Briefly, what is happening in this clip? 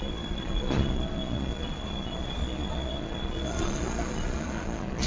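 JNR 113 series electric train rolling slowly into the platform and stopping.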